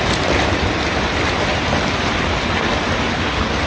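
Steady soft hiss of outdoor background noise, with a few faint ticks.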